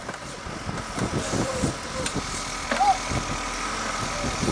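Case 580 Super L backhoe's four-cylinder diesel engine idling steadily.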